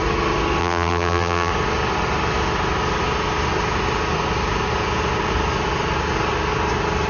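Steady hum of running machinery: an even rushing noise with a few steady tones in it.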